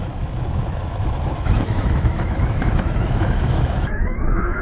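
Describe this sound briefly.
Losi DBXL-E electric RC buggy's motor whining up and down in pitch under throttle, over rough wind and tyre noise.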